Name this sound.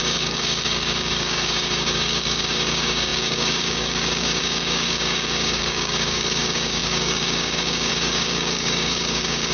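welding arc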